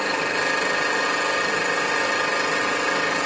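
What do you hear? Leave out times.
Milling machine running steadily, facing off the uneven top of an aluminium casting.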